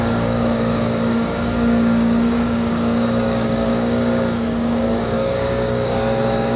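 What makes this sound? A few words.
leaf vacuum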